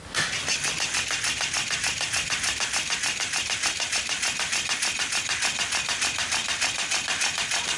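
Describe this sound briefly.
Electric flopping-fish cat toy flapping its tail against a wooden floor.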